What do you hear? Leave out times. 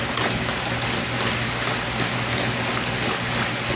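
Wooden stick stirring a thick sauce in a stainless steel pot: soft wet scraping with scattered light clicks and knocks against the pot, over a low steady hum.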